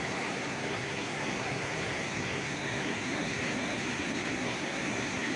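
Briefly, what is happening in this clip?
Steady rushing of a tall waterfall's falling water, an even noise with no breaks.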